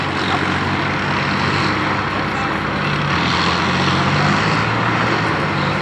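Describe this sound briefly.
T-55 tank's V12 diesel engine idling steadily.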